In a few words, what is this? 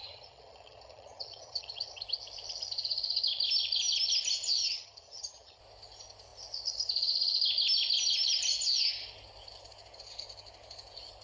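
bird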